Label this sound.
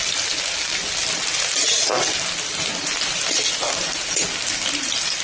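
frying food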